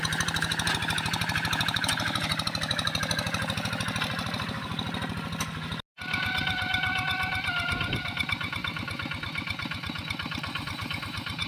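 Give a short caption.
Single-cylinder diesel engine of a two-wheel hand tractor running steadily while it pulls a moldboard plough through a flooded rice paddy, its firing beats rapid and even.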